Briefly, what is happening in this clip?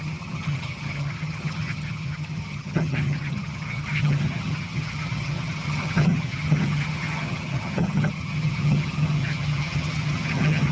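Water rushing along the hull of a J/24 sailboat running downwind at about seven knots, a steady hiss with frequent irregular low thumps.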